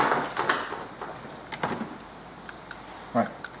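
Clattering and knocking of hard plastic parts being handled in a car's engine bay, loudest in the first couple of seconds, followed by a few lighter clicks.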